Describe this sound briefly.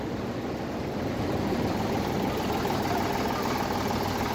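Eicher 485 HD tractor's three-cylinder diesel engine idling steadily.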